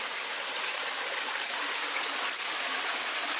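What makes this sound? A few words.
stream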